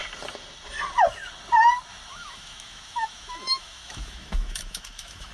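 Breathless, high-pitched laughter in short squeaky gasps, some sliding down in pitch, with a few light clicks and a low bump near the end. It comes through a phone voice-memo recording.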